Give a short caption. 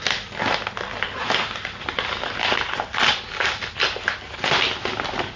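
Paper wrapping crinkling and rustling in irregular crackles as it is unfolded by hand to get at a pair of socks.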